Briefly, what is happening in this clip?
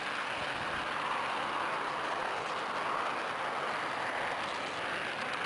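Garden-scale model train running along its track, heard from on board: a steady rumble of wheels rolling on the rails.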